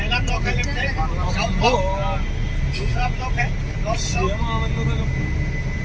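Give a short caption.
Engine and road rumble heard from inside a moving vehicle: a loud, steady low rumble with an engine hum, and people talking now and then.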